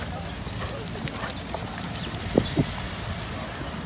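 Hoofbeats of a cantering horse on a sand arena, a string of soft knocks with two louder thuds about two and a half seconds in.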